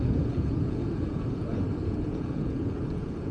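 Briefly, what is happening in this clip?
Steady low rumble of outdoor street ambience, with no distinct events standing out.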